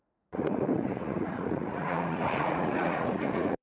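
Aircraft engine noise: a steady rushing drone that starts abruptly about half a second in and cuts off suddenly just before the end.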